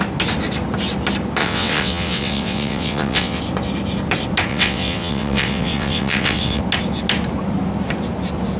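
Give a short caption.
Chalk writing on a chalkboard: faint scratching strokes broken by sharp taps as the chalk strikes the board, over a low steady hum.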